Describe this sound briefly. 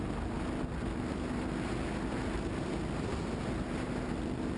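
Vintage speedway midget car's engine heard from on board at racing speed, running steadily loud with its note shifting up and down as it laps the dirt oval, over a rush of wind on the microphone.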